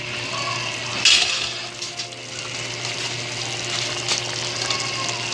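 Chicken and chayote sizzling steadily in a pot, with one sharp clink about a second in as the pot lid is handled.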